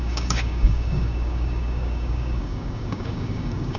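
A few faint clicks and taps in the first second from hands handling the soldering iron and circuit board on the bench, over a faint steady hum that stops about two and a half seconds in.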